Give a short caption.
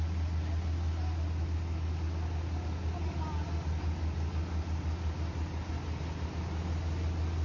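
Fire truck engine running with a steady low drone.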